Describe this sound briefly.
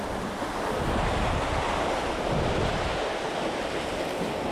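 Sea waves washing and breaking against the concrete armour blocks of a breakwater, with wind buffeting the microphone.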